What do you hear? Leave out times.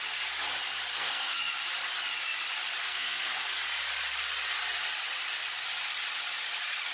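Corded electric hammer drill running continuously as it bores a hole, its motor whine wavering slightly in pitch.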